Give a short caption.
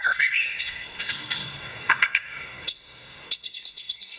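White-rumped shama (murai batu) singing.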